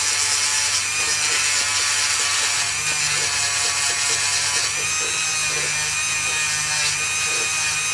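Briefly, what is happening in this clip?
Small rotary tool with a sanding drum running at high speed with a steady high whine as it sands a carved wooden lure body. Its pitch shifts slightly now and then.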